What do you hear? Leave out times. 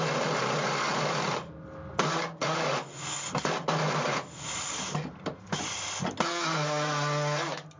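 Pneumatic reciprocating air saw cutting through the sheet-metal floor pan of a 1964 Ford F100, with the thin panel rattling and vibrating. The saw runs in short bursts and stutters.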